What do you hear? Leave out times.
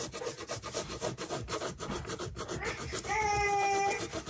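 Wax crayon rubbing on paper in quick back-and-forth coloring strokes.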